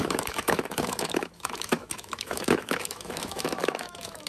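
Ice cubes being twisted out of a plastic ice-cube tray, cracking free and clattering onto a plastic tray among other cubes, in a rapid irregular run of sharp clicks, cracks and knocks.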